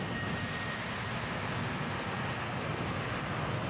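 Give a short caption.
Boeing 737-800's twin CFM56-7B turbofan engines at takeoff thrust during the takeoff roll.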